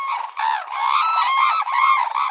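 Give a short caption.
A group of red-crowned cranes calling: many high-pitched honking calls overlapping in a steady chorus.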